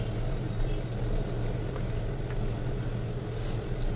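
Steady low hum of kitchen room noise, with faint scattered ticks and soft handling sounds as raw fish fillets are coated on a plate.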